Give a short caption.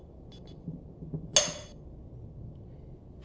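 Light clicks and taps of metal engine parts being handled as new intake valves are fitted into a motorcycle cylinder head.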